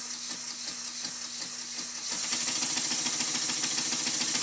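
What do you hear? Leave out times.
Small single-cylinder model steam engine running on compressed air, a fast, even beat of exhaust puffs over a hiss of air.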